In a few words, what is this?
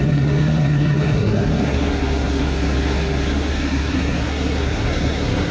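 motorcycle engine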